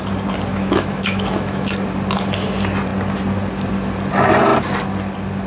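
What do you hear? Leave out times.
Close-up eating sounds: chewing and crunching of crispy fried chicken, heard as scattered short sharp crunches and clicks.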